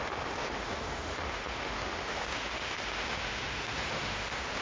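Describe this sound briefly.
Steady rain falling through forest trees, with scattered sharper taps.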